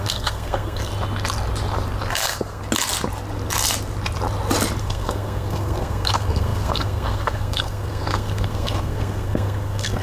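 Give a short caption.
Close-miked eating sounds of two people eating rice and fish curry by hand: chewing, biting and wet mouth sounds, with many short sharp clicks. A steady low hum runs underneath.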